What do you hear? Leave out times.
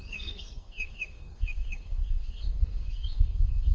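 Several songbirds singing and chirping, short quick notes and trills over each other.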